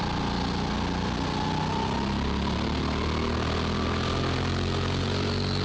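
Go-kart engine running steadily close to the microphone while the kart is driven around the track, its pitch shifting only slightly.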